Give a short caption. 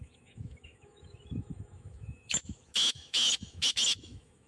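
Male black francolin calling: a sharp click.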